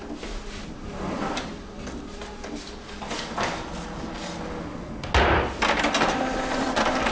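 Someone rummaging in a bookcase's lower cabinet: soft knocks and rustling, then a cabinet shut with a sharp bang about four and a half seconds in, the loudest sound, followed by more handling noise.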